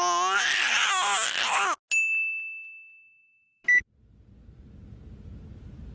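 An infant crying, which stops abruptly about two seconds in and gives way to a bright chime that rings out for about a second and a half. A short beep follows, then the low, steady road and wind hum inside a second-generation Nissan Leaf's cabin at highway speed fades in.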